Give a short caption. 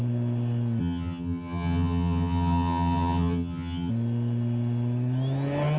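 Kyosho Spitfire 50 EP's Scorpion 4020 brushless electric motor and 11x10 APC propeller whining steadily, heard close up from inside the model's cockpit.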